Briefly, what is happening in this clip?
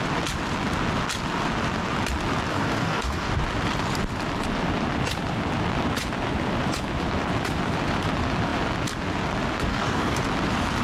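Steady rain falling on forest foliage, an even hiss broken by many irregular sharp taps of drops.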